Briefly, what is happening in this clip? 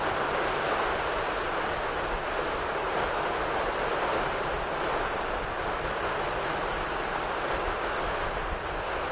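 Steady rushing of small waves breaking offshore and washing up a shallow, flat sandy beach.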